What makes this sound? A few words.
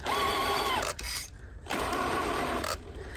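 RC truck motor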